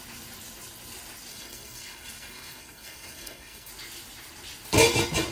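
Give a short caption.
Water poured from a jug into a stainless-steel pot of chicken cooking on the stove, over a steady hiss.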